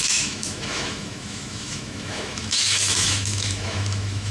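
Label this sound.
rustling noise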